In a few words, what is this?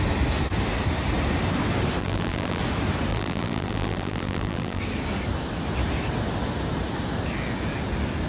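ocean surf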